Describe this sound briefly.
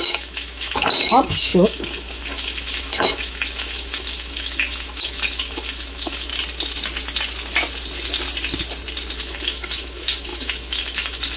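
Steady crackling sizzle of oil frying in a pan.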